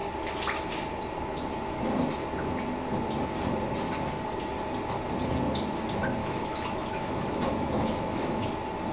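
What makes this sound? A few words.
water tap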